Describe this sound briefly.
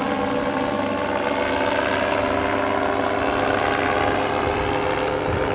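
Flex-wing microlight trike's engine and pusher propeller droning steadily as the aircraft climbs away after passing overhead, slowly fading.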